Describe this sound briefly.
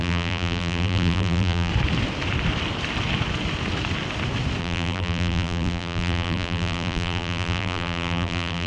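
Tyres rolling over a loose gravel road, a steady crackling crunch of stones, with wind rumble on the microphone.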